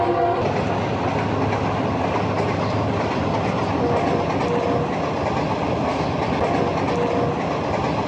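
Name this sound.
train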